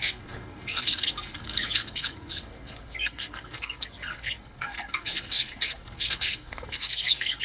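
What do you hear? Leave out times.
Budgerigars chattering and warbling: a fast, continuous stream of chirps and squawks in spells with short lulls, the courtship and mating chatter of breeding budgies.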